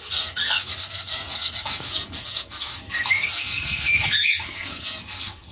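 Many small cage birds chirping fast and continuously. About two and a half seconds in, one long, level whistle runs for over a second and ends in a sharp rising note.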